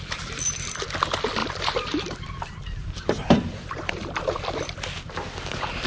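Water splashing and spinning-reel tackle clicking and knocking as a hooked kokanee salmon is worked toward the landing net, over a steady low rumble, with one loud knock a little under three and a half seconds in.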